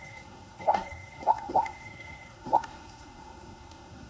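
A smartphone's keypad tap sounds from its small speaker as number keys are pressed on the dialer: five short blips, each a quick upward glide, about a second apart and then two close together.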